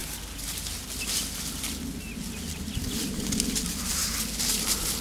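Chickens and hogs in a shared paddock making faint, low animal sounds, with light rustling in dry leaves.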